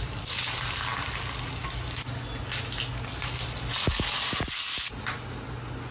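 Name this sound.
frying oil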